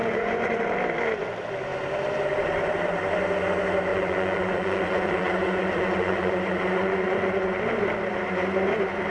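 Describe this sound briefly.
DJI Phantom quadcopter's motors and propellers whining steadily in flight, heard from the GoPro mounted on the airframe.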